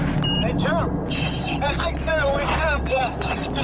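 A diver's voice over an underwater communication radio, garbled and not understandable, in a run of short rising-and-falling syllables over a steady low hum.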